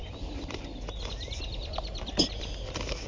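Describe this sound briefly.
Birds chirping and calling, including a quick run of repeated notes, over paper envelopes being handled.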